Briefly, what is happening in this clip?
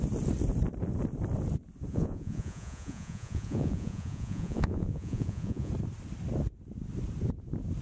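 Wind buffeting the camera microphone in irregular low gusts.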